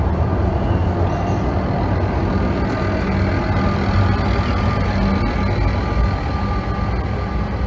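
Vintage electric tram and its wooden trailer cars rolling past close by on street rails: a steady low hum with wheel-on-rail rumble, fading a little near the end as the train moves away.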